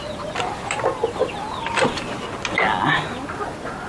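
Bamboo slats of a chicken-coop door knocking and rattling as the door is pushed open, with a sharp knock just under three seconds in. A few soft chicken clucks come in between the knocks.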